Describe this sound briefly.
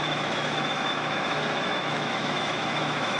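Shopsmith's motor and drive running steadily, spinning a stainless steel rod being polished with a cloth: a continuous hum with a steady high whine over it.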